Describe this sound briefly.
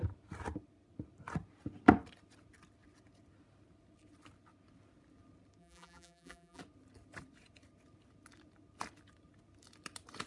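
Slime being squished and stretched by hand in a plastic tub, giving irregular sticky pops and crackles.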